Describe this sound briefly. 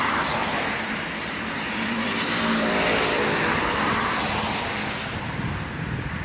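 Road traffic on a wet, snowy street: cars driving past close by, their engines running and their tyres loud on the wet road surface.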